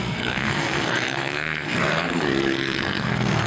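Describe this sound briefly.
Motocross dirt bike engines revving hard and easing off as riders race around the track, the pitch rising and falling repeatedly.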